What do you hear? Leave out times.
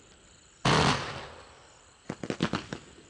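A 100-shot low-noise firework cake with gold comets and gold waterfalls firing in pulses.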